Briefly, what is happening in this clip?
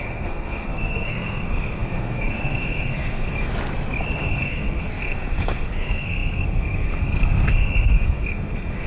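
Night-time insects, cricket-like, chirping.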